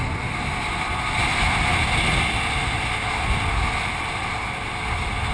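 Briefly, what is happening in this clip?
Scooter engine running at cruising speed with a steady drone, mixed with wind rushing over the mounted camera's microphone. Late on the sound eases and the engine note shifts in pitch.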